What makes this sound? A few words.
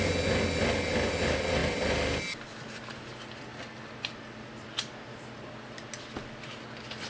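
drill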